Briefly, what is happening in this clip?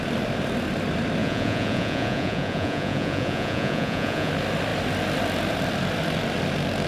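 Several quarter midget race cars' small single-cylinder four-stroke engines buzzing together as they lap the dirt oval, the sound filling the indoor arena hall.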